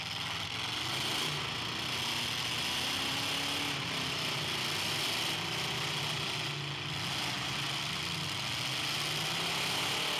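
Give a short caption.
Demolition derby cars' engines running hard and revving, several at once, their pitch rising and falling as the drivers work the throttle.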